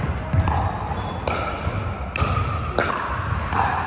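Pickleball paddles striking the hard plastic ball and the ball bouncing on the hard court: about five sharp, hollow pops, each with a short ringing tail echoing in a large hall, over a steady low room rumble.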